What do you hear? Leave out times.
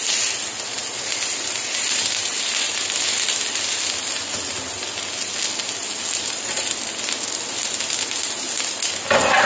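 Pumpkin-flower and mushroom fritters sizzling steadily in oil on a flat tawa. A spatula scrapes and knocks on the pan a few times as they are turned.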